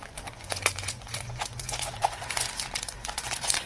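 Paper and plastic packaging rustling and crinkling as craft supplies are handled, in short irregular crackles, over a faint low hum.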